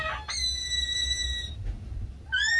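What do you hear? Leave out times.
Quaker (monk) parakeet mimicking other birds with three drawn-out whistled calls in a row.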